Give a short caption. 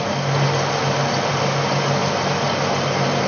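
Pratt & Whitney Model C engine lathe running at 453 RPM while facing a 6-inch steel bar: a steady low hum from the drive and gearing under the continuous noise of the tool cutting and chips coming off.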